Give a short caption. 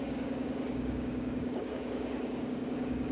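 Ferry boat's engine running steadily, a constant loud drone, with wind gusting on the microphone in low rumbles.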